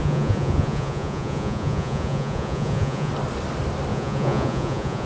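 Honeybees humming at an open hive, a steady low drone, over low wind rumble on the microphone, with a short click near the end.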